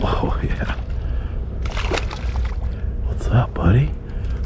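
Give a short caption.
Water sloshing and splashing as a hooked largemouth bass is dragged through weedy shallows to the bank.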